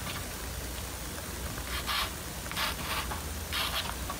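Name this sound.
pastel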